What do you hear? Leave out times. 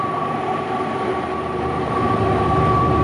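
WDG4 diesel-electric locomotive with its 16-cylinder two-stroke EMD engine approaching at the head of a passenger train.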